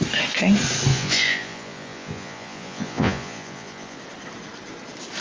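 A soft "okay" with a faint rustle, then a mostly quiet room broken by one sharp tap about three seconds in, from a coloured pencil being handled and put to the page.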